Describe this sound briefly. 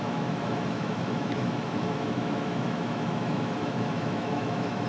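Steady, unbroken motor hum of the MDF Rose Engine Lathe 2.0's powered cutter running on the work, a fresh, shorter cutter head fitted.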